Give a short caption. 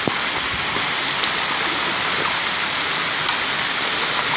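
Steady rushing hiss with a few short, sharp clicks scattered through it.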